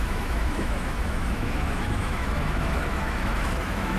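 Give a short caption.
Steady running noise of a moving bus, heard from inside the cabin: a low engine rumble under an even hiss of tyres and rain on a wet road.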